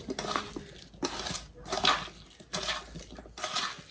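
A hand squishing and mixing boiled potato and cucumber achar (Nepali pickle) in a metal bowl, in short repeated strokes about two a second.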